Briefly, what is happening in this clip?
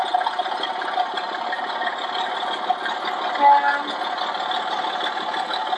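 Sutton's Locomotive Workshop OO gauge Class 24's DCC sound decoder playing its diesel engine sound through the model's small speaker.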